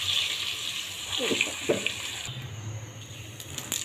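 Hot oil sizzling in a pan around frying stuffed tinda gourds, fading over the first couple of seconds. Then cumin seeds crackling and popping in hot oil, the crackles growing denser near the end.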